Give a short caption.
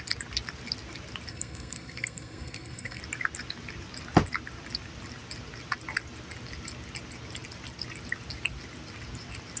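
Two cats eating wet food (salmon chunks in gravy) from saucers.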